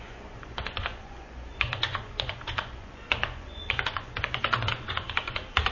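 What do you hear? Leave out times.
Typing on a computer keyboard.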